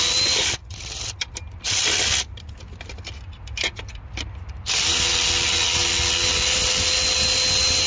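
Power ratchet spinning out the bolt that holds the fuel filter bowl on a 6.7 Powerstroke diesel, running in bursts with a steady motor whine: two short runs, a string of clicks, then a four-second run that stops as the bolt comes free.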